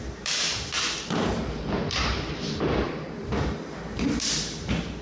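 Practice swords and daggers knocking and clacking together in irregular sharp hits during sparring, mixed with footfalls on a hard floor.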